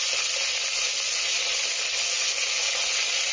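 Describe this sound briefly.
Mutton pieces sizzling steadily in hot oil in an aluminium pressure cooker over a high gas flame, as the water from the meat cooks off.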